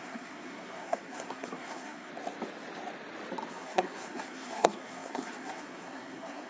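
Small ripples lapping against the side of an inflatable paddleboard: a steady wash of water with irregular little slaps and ticks, and two sharper clicks about a second apart near the middle.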